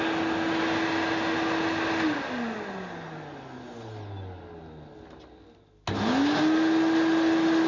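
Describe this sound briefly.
Motor of a vintage Hoover Portable Cleaning Center canister vacuum (model 2120) running with a steady whine.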